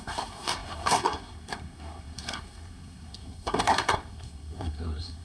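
Printed game boards being set into a black plastic box insert: a run of light knocks and scrapes, with a louder clatter about three and a half seconds in.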